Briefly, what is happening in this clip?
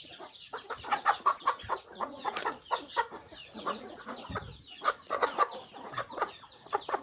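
Backyard chickens clucking.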